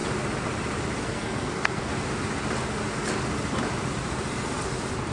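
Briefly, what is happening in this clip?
International DT466 diesel engine of a 1988 International S1900 water truck idling steadily.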